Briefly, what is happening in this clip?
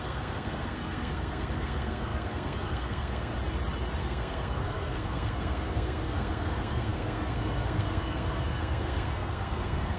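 Bilevel commuter train cars rolling past a station platform, a steady rumble of wheels and running gear.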